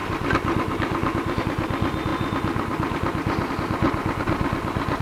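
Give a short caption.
Motorcycle engine running steadily while the bike is ridden, its exhaust beating in a fast, even rhythm.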